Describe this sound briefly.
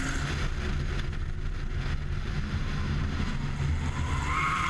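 BMW 325TDS's M51 turbo-diesel straight-six revving up and falling back again and again through drifts. Between the revs come long stretches of tyre squeal as the car slides.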